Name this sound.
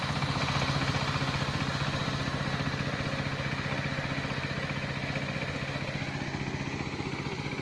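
power tiller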